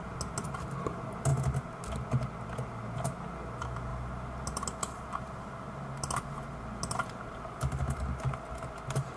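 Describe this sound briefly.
Computer keyboard typing: keys tapped in short, irregular bursts with gaps between them.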